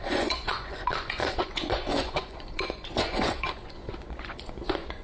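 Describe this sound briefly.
Crunching and chewing of crisp pickled papaya shreds, a dense run of small crunches, mixed with rice porridge slurped from a bowl.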